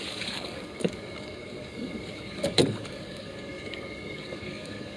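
A tow line slapping and splashing into the water, then two knocks against the kayak, about one and three seconds in, the second louder. Under it runs a steady engine hum from the boat alongside.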